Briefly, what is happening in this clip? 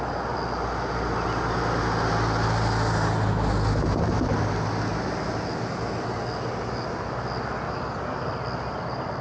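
A motor vehicle passing close by.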